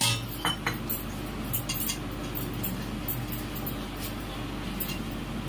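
A sharp clink of tableware a quarter second in, then a few lighter clicks and ticks, over a steady low hum.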